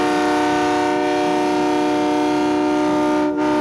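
Truck air horns held in a loud, steady chord of several notes at once, with a brief break about three and a half seconds in.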